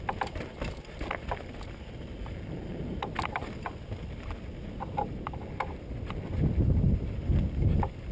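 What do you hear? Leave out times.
Mountain bike descending a dirt downhill trail at speed: tyres rolling over dirt and rocks with a steady rough rumble, broken by sharp clacks and rattles from the bike over bumps.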